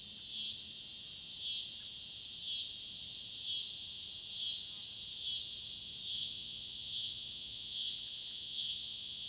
Queeny Park, Town and Country, Missouri, USA - Dogwood Trail Pond
Recording in woods near pond in the evening
Missouri, United States, 19 August 2022